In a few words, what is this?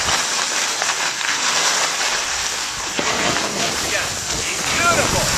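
skis on snow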